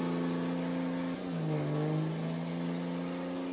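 Lifted diesel pickup on oversized tires doing a burnout: engine held at high revs, its pitch dipping briefly about one and a half seconds in and climbing back, over the hiss of spinning tires.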